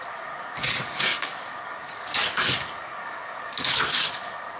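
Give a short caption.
Chef's knife slicing a bell pepper on a plastic cutting board: short knocks of the blade hitting the board, about a dozen at an uneven pace, some in quick pairs.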